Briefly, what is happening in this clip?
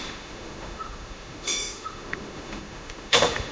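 Five sharp knocks at irregular intervals, each dying away quickly.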